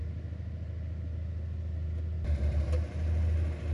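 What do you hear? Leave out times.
Komatsu bulldozer's diesel engine running with a steady low drone.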